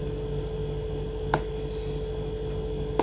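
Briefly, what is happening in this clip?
Soft eating sounds, chewing and handling of french fries, with scattered small clicks, over a steady electrical hum with a constant tone.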